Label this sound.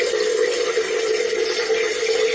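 running water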